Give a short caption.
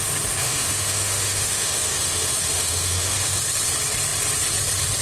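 Masala paste sizzling steadily as it fries in oil in a metal kadhai, with spice powders just added on top.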